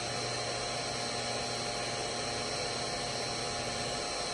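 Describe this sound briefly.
Zumex orange juicer's electric motor humming in two spells.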